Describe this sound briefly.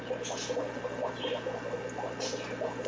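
Air-driven aquarium sponge filters bubbling: a steady, faint patter of small bubbles breaking at the water surface, over a steady low hum.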